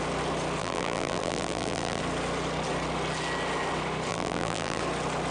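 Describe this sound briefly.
Power King stump grinder running steadily at working speed.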